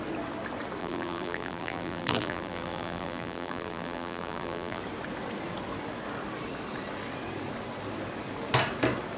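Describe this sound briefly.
Badusha dough balls deep-frying in sesame oil kept at medium heat, giving a steady bubbling sizzle.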